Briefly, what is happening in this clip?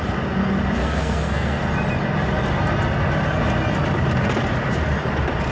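Volvo FH timber truck's diesel engine running steadily at low revs, with a few sharp knocks.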